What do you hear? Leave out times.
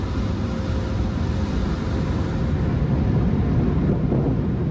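Automatic car wash tunnel heard from inside the car: a steady low hum of the machinery.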